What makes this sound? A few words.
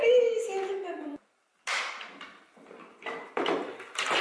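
hand blender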